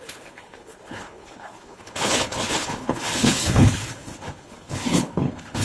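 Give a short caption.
Cardboard box and packaging being handled: scattered rustles, scrapes and small knocks.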